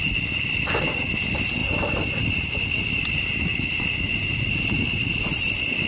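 Night crickets trilling in one steady, unbroken high tone, over a low crackle from a campfire.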